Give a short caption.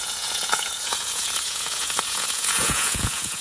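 Sockeye salmon fillets sizzling in hot oil in a skillet: a steady hiss with scattered crackles.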